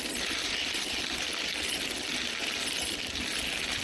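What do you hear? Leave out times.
Bicycle tyres rolling fast over a crushed-stone rail-trail surface: a steady gritty hiss full of small clicks and pings from the stones.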